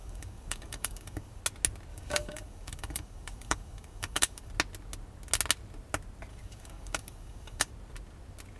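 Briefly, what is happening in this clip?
Wood fire crackling in a stone hearth: a dense, irregular run of sharp pops over a low steady rumble, with a few louder knocks as split firewood is laid on.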